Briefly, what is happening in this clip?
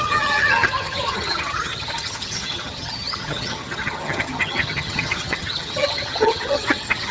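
Mallard ducks feeding on the water, quacking in short calls.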